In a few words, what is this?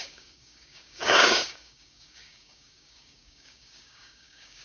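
sneeze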